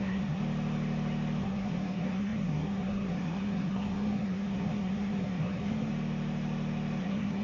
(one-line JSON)
{"title": "Tusimpe dorm, Binga, Zimbabwe - a quiet morning...", "date": "2016-11-17 06:25:00", "description": "… starting from September, we were having electricity cuts three times a week for a full day… and if there were storms somewhere, the cuts may be more or longer… (apparently, the wooden poles in the area were replaced to prepare for the rainy season; that’s what we were told…)\nwhen I heard the sounds of the wheelbarrow (bringing a car battery), I knew what was coming next… and what would accompany us for the “rest” of the day. Here, and at the office (given, there was fuel…)...", "latitude": "-17.63", "longitude": "27.33", "altitude": "605", "timezone": "GMT+1"}